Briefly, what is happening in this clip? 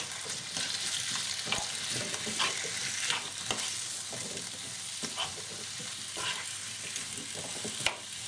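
Cubed potatoes and chopped fresh fenugreek leaves frying in hot oil in a non-stick pan, with a steady sizzle, while a spoon stirs them, repeatedly scraping and tapping against the pan.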